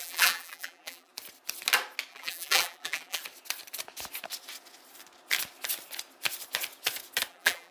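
A deck of Moonology oracle cards being shuffled by hand: an irregular run of quick card clicks and slaps, with a few longer swishes of cards sliding against each other.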